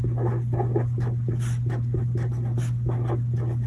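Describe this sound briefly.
Marker pen writing on a paper worksheet: a quick run of faint scratchy strokes over a steady low hum.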